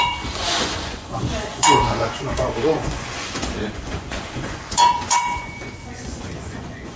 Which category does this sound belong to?
Sound effects > Human sounds and actions